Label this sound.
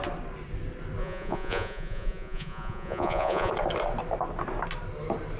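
dice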